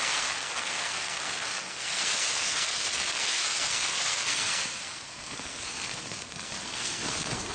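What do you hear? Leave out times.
Gusty mountain wind rushing in waves, swelling and dying away several times.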